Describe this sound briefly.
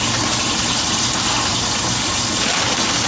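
Collard greens sizzling steadily in a hot pan.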